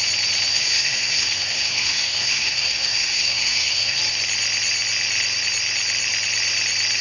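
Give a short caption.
VEX robotics motor driving a train of plastic spur gears and a wheeled axle, giving a high mechanical whine. The whine sinks in pitch and fades as the drive slows.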